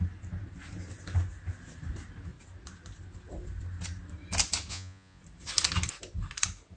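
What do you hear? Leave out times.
Silicone spatula spreading and pressing thick burfi dough into a tray lined with butter paper: faint, irregular scraping and paper rustling.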